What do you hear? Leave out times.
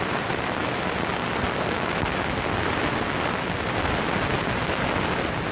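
A steady noisy hiss, with two sharp clicks.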